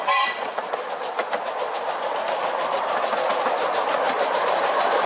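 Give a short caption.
15-inch gauge Bassett-Lowke Class 30 Atlantic steam locomotive running, with a steady rushing sound throughout.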